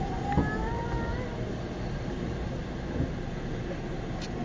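Steady low rumble of a subway train running, heard from inside the carriage, with a faint rising whine in the first second and a half and a short click near the end.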